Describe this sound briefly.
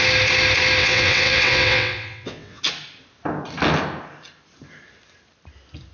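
Tool work on the M12 triple-square bolts holding a 2016 VW Jetta's front wheel bearing to the steering knuckle.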